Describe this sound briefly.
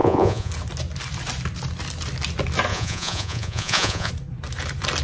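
Plastic packaging crinkling and rustling as a rolled diamond-painting canvas in its plastic sleeve is handled and pulled from its box.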